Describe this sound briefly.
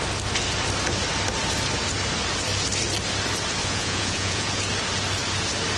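A steady, even hiss with a low, constant hum underneath.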